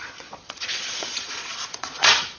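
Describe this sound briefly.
Rustling and handling of a hardcover picture book and its pages.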